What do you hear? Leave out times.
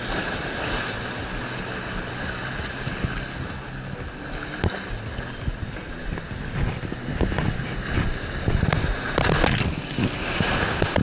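Small waves washing and breaking against the rock blocks of a sea jetty, with wind on the microphone.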